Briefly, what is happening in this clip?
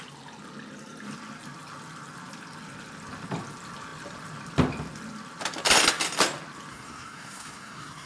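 Kitchen sounds: china cups and cutlery clinking irregularly, a dozen or so times, some clinks ringing briefly, over a steady hiss.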